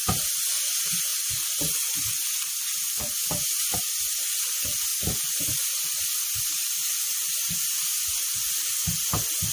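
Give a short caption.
Minced pork frying in hot oil in a nonstick pan, stirred with a wooden spatula: a steady, high sizzle with frequent small clicks.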